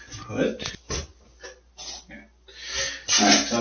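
A few short, scattered knocks and shuffles from a man moving about and picking up a thin plywood board, then a man starts speaking near the end.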